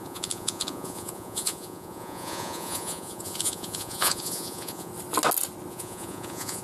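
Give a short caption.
Hard plastic parts of a model toy being handled and fitted together by hand: scattered small clicks and ticks.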